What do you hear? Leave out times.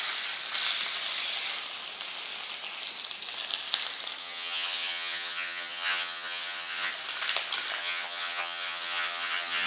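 Marinated pork frying in hot oil in a non-stick frying pan.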